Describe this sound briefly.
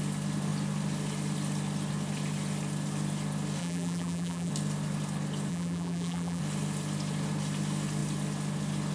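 Aquarium pump humming steadily, with an even hiss of moving water.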